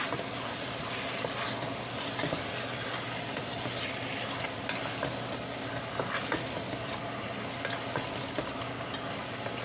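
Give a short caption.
Chicken, white beans and tomato puree sizzling in a metal pressure-cooker pot on the stove.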